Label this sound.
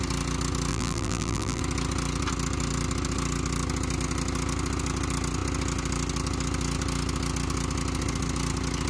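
lawn tractor engine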